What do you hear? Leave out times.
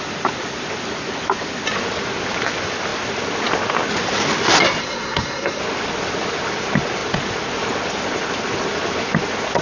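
Steady rain falling.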